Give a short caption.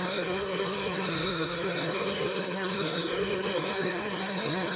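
Electric motors and propellers of a hexacopter drone, heard from its own onboard camera.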